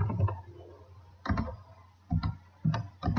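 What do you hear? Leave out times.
Computer keyboard typing: irregular keystrokes come in short runs with brief pauses, over a faint steady hum.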